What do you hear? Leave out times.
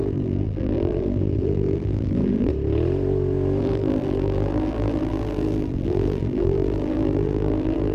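Can-Am Outlander 800 ATV's V-twin engine being raced hard, its revs repeatedly dropping off and climbing again through the corners.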